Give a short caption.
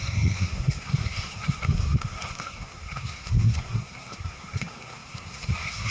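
Uneven low wind rumble on the microphone, with light splashing and lapping of water and a few small clicks and knocks from handling the rod and reel.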